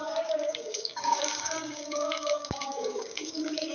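Carrot pieces frying in hot oil in a non-stick kadai: a light, crackling sizzle of oil spitting around the pieces. One dull knock about two and a half seconds in.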